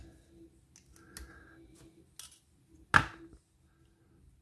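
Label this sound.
lock core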